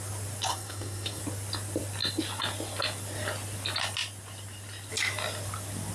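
A person chewing close to the microphone: a scatter of soft, irregular mouth clicks and smacks over a faint low hum.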